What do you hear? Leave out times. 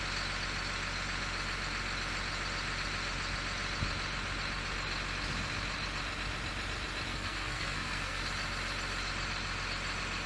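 Ford 6.6-litre inline-six diesel engine of a 1989 Ford F800 bucket truck running steadily.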